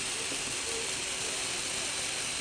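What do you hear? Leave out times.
Lego Technic three-speed gearbox driven by small electric motors, running steadily: an even whir of plastic gears meshing over the motors.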